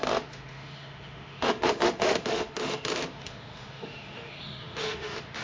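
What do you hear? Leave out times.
Red release liner being peeled off 3M double-sided automotive tape under a spoiler, pulled out in quick tugs.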